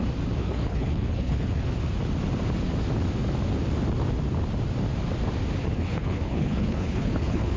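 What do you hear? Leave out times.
Steady rushing noise, heaviest in the low end and unbroken, with no distinct events.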